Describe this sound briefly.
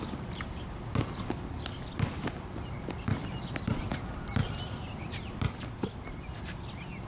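Basketball bouncing on an outdoor hard court.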